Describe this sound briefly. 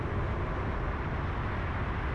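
Car driving on city roads: steady road and tyre noise.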